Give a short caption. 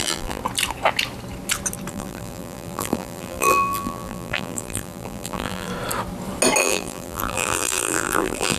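A person eating oysters and lobster close to the microphone: chewing and biting, with scattered clicks and crackles from a fork on oyster shell and lobster shell being pulled apart.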